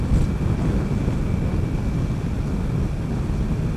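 Steady wind rushing over the microphone of a motorcycle riding at highway speed, over the low, even rumble of the bike. A faint steady high-pitched whine sits over it throughout.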